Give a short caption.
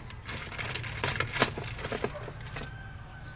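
Plastic packaging bag crinkling and rustling as it is handled, with scattered sharp crackles.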